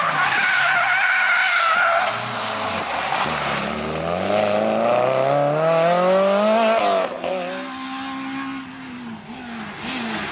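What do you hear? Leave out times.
Rally car engines at full throttle, one car after another, revving up through the gears with repeated rises and sudden drops in pitch as the drivers shift and lift for corners.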